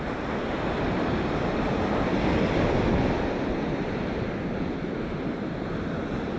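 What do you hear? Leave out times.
Surf breaking and washing up the beach, with wind buffeting the microphone.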